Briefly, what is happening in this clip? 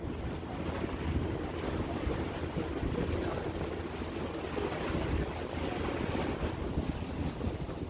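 Passenger ferry under way: a steady rush of water and engine noise, with wind buffeting the microphone.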